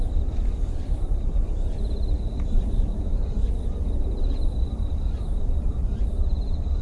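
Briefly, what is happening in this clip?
Outdoor ambience: a steady low rumble.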